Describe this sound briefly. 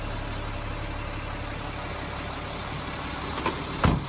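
Cat 3126 turbocharged diesel of a Stewart & Stevenson M1084A1 6x6 military truck idling steadily.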